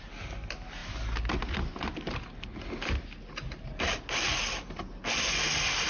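Cordless power driver undoing a nut, running in two short spells in the second half after a few clicks and knocks of the tool being handled.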